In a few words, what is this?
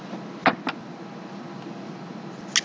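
clicks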